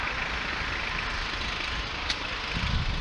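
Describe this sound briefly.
Wind rushing over a beach, with gusts rumbling on the camera microphone over a steady hiss of wind and surf.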